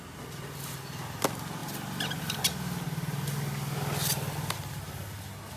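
Low engine rumble of a vehicle in the background, swelling about halfway through and then fading. Over it come a few sharp metallic clicks and taps as a screwdriver and the small engine's parts are handled.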